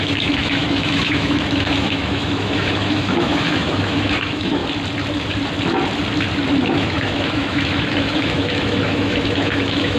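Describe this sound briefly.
Water pouring from a garden hose and splashing onto people's heads and into the puddled ground below: a steady gush broken by irregular splashes.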